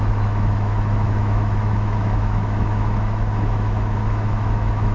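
Steady engine drone and road noise inside a car's cabin at a constant cruise, a low even hum that neither rises nor falls.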